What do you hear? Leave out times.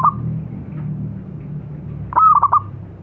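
Zebra dove (perkutut) calling loudly.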